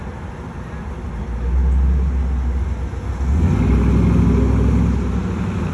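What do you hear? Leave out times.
Street traffic heard from above: car engines running and cars passing on the road.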